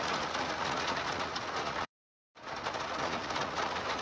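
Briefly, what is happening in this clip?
Heavy rain hitting a car's windshield and roof, heard from inside the car as a steady, dense hiss.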